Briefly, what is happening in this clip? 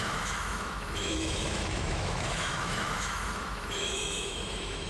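A whispered, menacing creature voice, the basilisk's voice from the walls, breathing out "blood... let me... let me" over a deep rumble.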